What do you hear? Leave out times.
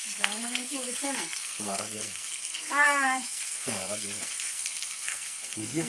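Food frying in hot oil, a steady sizzle throughout, with short stretches of voices talking over it.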